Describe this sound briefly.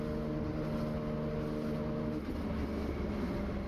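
Yamaha MT-09 three-cylinder engine running through an aftermarket replica Akrapovič exhaust, a steady drone at cruising speed.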